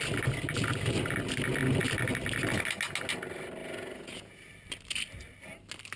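Iceboat runners running over lake ice with a loud rumble and rapid rattle, which fades out about two and a half seconds in as the boat coasts to a stop. A few faint clicks follow.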